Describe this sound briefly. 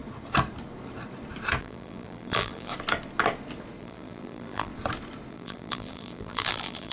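Scattered light clicks and taps of plastic being handled: filament in its Teflon sleeve being worked into the cutting slot of a filament splicer.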